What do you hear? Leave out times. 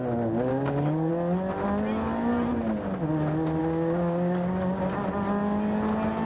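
Renault Clio Williams rally car's 2.0-litre 16-valve four-cylinder engine, heard from inside the cabin, pulling hard away from a stage start and accelerating through the gears.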